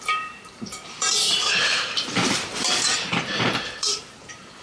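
Metal fork scraping and clinking against a bowl of thick noodles. There is a busy stretch of scraping from about a second in, with several sharp clinks near the end.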